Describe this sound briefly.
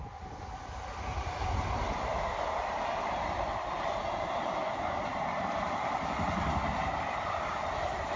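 Freight train of box wagons rolling past, hauled by a Class 66 diesel-electric locomotive.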